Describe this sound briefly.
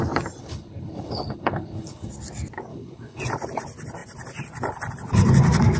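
Steel wool scrubbing a small rough metal casting by hand: irregular scratchy rubbing with light clicks and taps of metal being handled.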